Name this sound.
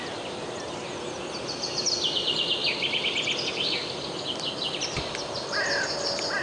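bird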